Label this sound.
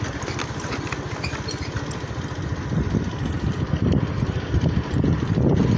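motor scooter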